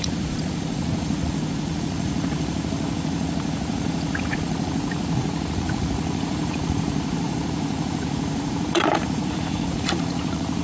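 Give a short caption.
Snails dropped by hand into a plastic bucket.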